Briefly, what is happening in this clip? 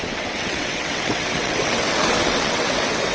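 Sea surf washing and breaking along the shore in a steady rush of choppy waves.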